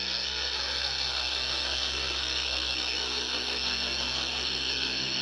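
Electric dual-action (oscillating) car polisher running steadily with a foam pad buffing polish on car paint: an even motor hum with a high whir and no change in speed.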